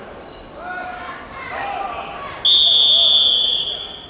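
Referee's whistle blown once: a steady, shrill blast a little over a second long that stops the action on the mat, over faint shouting from the hall.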